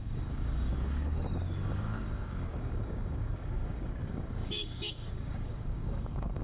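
Road vehicle in traffic: steady low engine and road noise, with a vehicle horn tooting twice in quick succession about four and a half seconds in.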